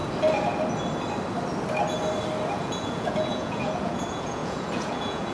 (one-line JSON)
{"title": "Berlin Hobrechtstr. - street ambience", "date": "2011-04-08 20:20:00", "description": "street ambience, wind chimes", "latitude": "52.49", "longitude": "13.43", "altitude": "41", "timezone": "Europe/Berlin"}